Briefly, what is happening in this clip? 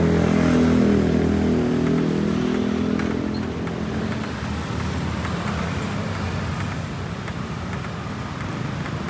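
Road traffic on a city street.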